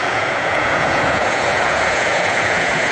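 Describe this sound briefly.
Steady rushing noise with no distinct events and no change in level.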